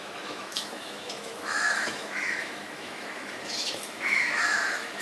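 Crows cawing, a few harsh caws about two seconds in and again from about four seconds in, over a few soft clicks from fingers working rice on a plate.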